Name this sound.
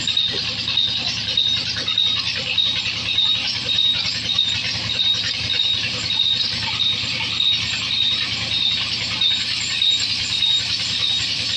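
band saw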